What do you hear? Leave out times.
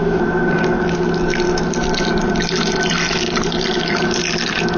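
Thick cream sauce being poured from a bowl over plated lobster tails and pasta.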